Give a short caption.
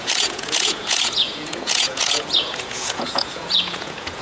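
Footsteps of a small group walking on hard paving.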